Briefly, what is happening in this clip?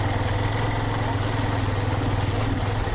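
Yamaha FZS V2 motorcycle's single-cylinder engine running steadily at low revs, its firing pulses even, as the bike rides slowly over a rough dirt road.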